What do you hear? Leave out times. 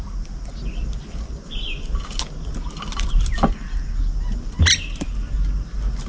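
Birds calling around a garden bird table: many short, scattered chirps with a few sharper, louder calls.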